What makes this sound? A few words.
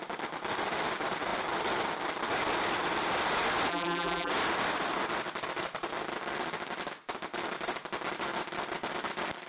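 firecrackers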